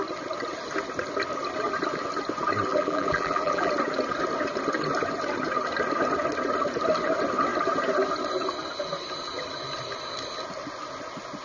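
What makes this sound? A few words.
air bubbles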